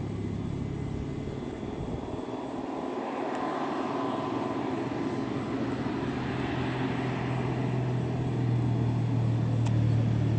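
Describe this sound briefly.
Heavy Scania truck's straight-six diesel engine running under load as it pulls uphill.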